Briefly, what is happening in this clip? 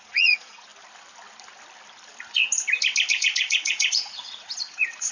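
Eurasian oystercatcher calls.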